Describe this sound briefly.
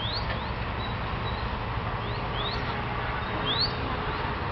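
Birds chirping: about half a dozen short, quick upward chirps, spaced irregularly, over a steady low rumble.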